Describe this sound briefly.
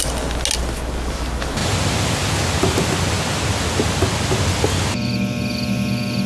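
Camera mechanism clicks.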